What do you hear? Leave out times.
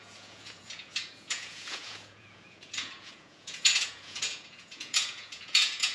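Metal wire dog-pen panel and its gate clinking and rattling as they are handled, with a run of sharp clicks and clanks from the gate latches being worked open, which takes two hands.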